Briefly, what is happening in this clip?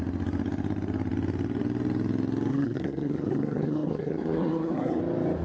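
A motor vehicle's engine accelerating along the street.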